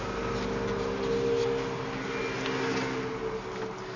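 Automatic transmission solenoid wired to a car battery, giving a steady hum that weakens near the end. A solenoid that sounds when powered is working; a broken one stays silent.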